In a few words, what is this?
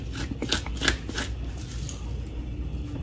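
pepper mill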